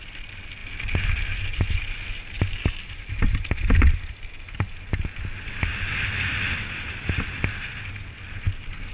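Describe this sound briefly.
Specialized Stumpjumper mountain bike descending fast on a gravel trail: steady tyre hiss on loose gravel, swelling and fading, with wind rumble on the microphone. Sharp knocks and rattles come as the bike hits rocks and bumps.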